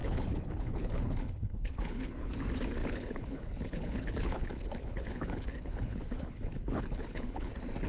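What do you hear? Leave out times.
A mountain bike ridden fast down a rough dirt trail: tyres rattling over rocks and roots, with the chain and frame clattering over a constant low rumble. The noise drops off briefly a few times.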